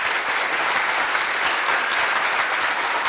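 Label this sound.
audience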